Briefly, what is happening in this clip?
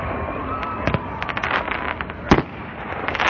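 Aerial firework shells bursting.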